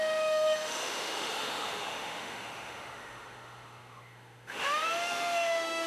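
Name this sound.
router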